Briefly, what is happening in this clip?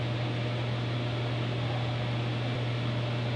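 A steady low hum with an even hiss over it, unchanging and without footsteps or other events: a droning sound bed.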